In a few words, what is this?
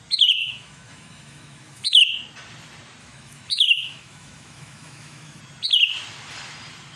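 bulbul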